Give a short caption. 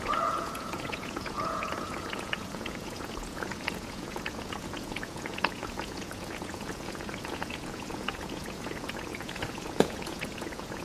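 Small wood stove fire crackling, with sharp pops scattered throughout over a steady hiss.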